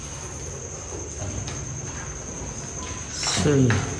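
A faint, steady high-pitched tone over quiet room background, with a short burst of a man's voice near the end.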